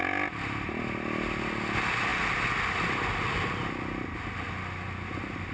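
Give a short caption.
Yamaha ATV engine pulling hard with the throttle held.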